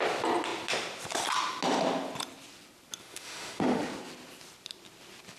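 Light knocks and taps as a plastic model locomotive and small tools are handled on a workbench cutting mat. There are a handful of separate clunks, and the louder ones, about one and a half and three and a half seconds in, each ring briefly.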